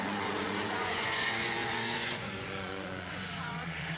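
Several dirt-track saloon race cars running hard together round the oval, their engines making a steady multi-tone drone. A louder, brighter rush of engine noise swells from about a second in and eases off shortly after two seconds.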